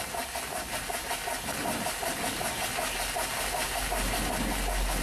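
Weeden No. 38 toy steam engine running slowly under steam: a steady hiss of steam with a quick, even puffing beat from the working cylinder, very quiet. A low hum swells in the last couple of seconds.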